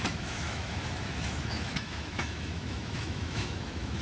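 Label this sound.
freight train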